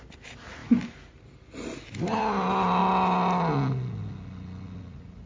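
Siamese cat calling: a brief call with a quickly falling pitch about half a second in, then a long, low, drawn-out yowl that holds steady before sliding down in pitch and trailing off.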